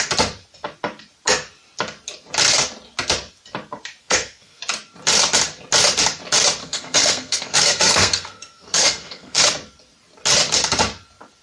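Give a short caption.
Brunsviga pinwheel mechanical calculator worked by hand.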